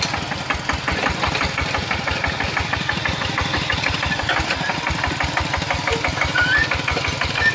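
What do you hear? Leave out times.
Kubota walk-behind power tiller's single-cylinder diesel engine running steadily under load while it ploughs soil, with a rapid, even knocking beat of firing strokes.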